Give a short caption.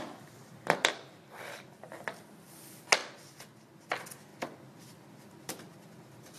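Laminate flooring planks being knocked and clicked together.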